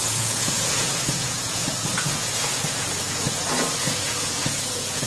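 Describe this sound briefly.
Bitter gourd and roast pork sizzling steadily in a nonstick wok, with a wooden spatula stirring them now and then.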